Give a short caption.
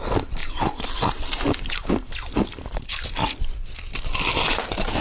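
Pink slushy ice being bitten and crunched close to a clip-on microphone, with a metal spoon scraping through crushed ice in a plastic tub. A dense, unbroken run of crunches and crackles.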